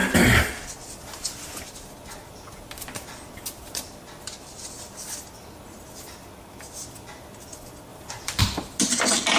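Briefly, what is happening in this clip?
Hands handling a braided water-supply hose fitting and plumber's tape under a sink.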